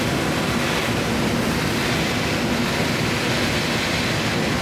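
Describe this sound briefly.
Steady rush of air past a glider's canopy in flight, heard from inside the cockpit.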